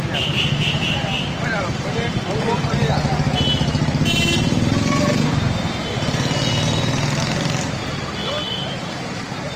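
Busy street noise: a crowd of people talking and moving, with motor vehicles and motorcycle engines running close by. A few short high beeps cut through, and there is one sharp click a little before the middle.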